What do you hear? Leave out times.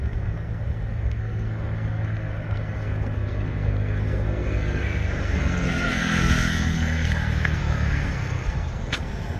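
Steady low rumble of traffic.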